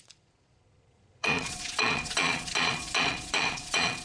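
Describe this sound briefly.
Hammer striking the back of an Opel Corsa D's old cast-iron brake disc to knock it loose from the hub.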